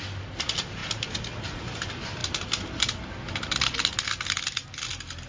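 Plastic blister tray and foil pouch crinkling and clicking as they are handled, with a dense run of crackles from about two to four seconds in.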